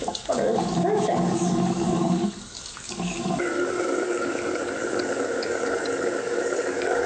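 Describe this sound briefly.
Bathroom sink faucet running, the stream splashing over a puppy and hands as it is soaped and rinsed.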